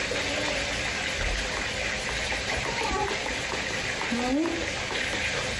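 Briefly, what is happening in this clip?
A spoon stirring and lightly clicking against a plastic pitcher of milky drink, over a steady background hiss.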